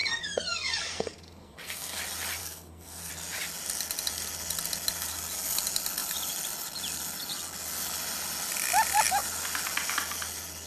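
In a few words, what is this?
clockwork mechanism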